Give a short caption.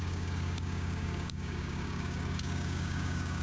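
A small petrol engine running at a steady speed, with a shovel scraping at the dirt now and then.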